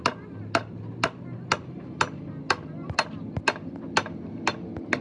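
Hammer blows on the steel pivot pin of a truck fifth wheel plate's mounting bracket, about two even strikes a second, eleven in all.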